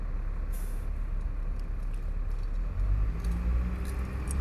Montreal: Parc Lahaie - Parc Lahaie
equipment used: Edirol R-09HR
after a bike ride